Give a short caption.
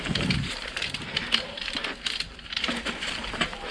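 Mountain bike descending a dirt singletrack: tyres crunching over dirt, leaves and roots, with the bike clattering and rattling over bumps and wind rumbling on the camera microphone.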